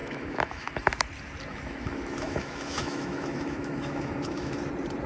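Small waves lapping against the rocky edge of a lake, a steady wash of water with a few sharp ticks about half a second in and a faint steady hum underneath.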